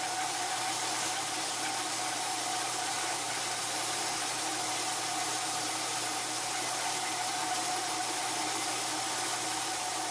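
Metal lathe running steadily while turning a large steel sleeve: a constant whine over an even hiss, with no change in speed.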